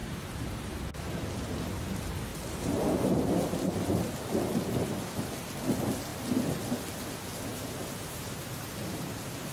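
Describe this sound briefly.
Steady rain with thunder.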